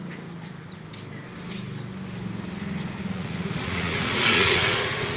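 A motor vehicle's engine drawing closer and passing near by, growing steadily louder to a peak of engine and road noise close to the end, then easing off.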